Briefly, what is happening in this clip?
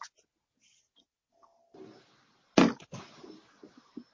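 Open-microphone noise on a video call: a faint hiss with scattered small clicks and knocks.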